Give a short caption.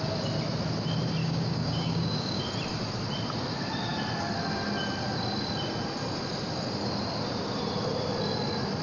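Steady outdoor insect chorus of crickets trilling, with short high chirps scattered through it.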